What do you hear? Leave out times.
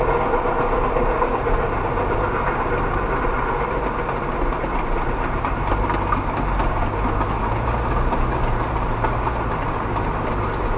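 Passenger train coaches rolling along the rails beside a moving car, heard from inside the car mixed with the car's steady road noise.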